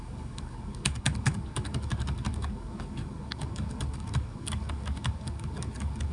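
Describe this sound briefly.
Keys of an EPSON Direct Endeavor NY40S laptop keyboard pressed one at a time by a finger, giving short irregular clicks.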